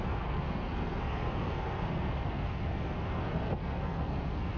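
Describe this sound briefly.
Road traffic going by: vehicles passing one after another over a constant deep rumble.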